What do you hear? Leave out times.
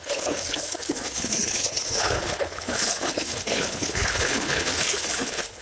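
Shallow river water trickling and splashing close by.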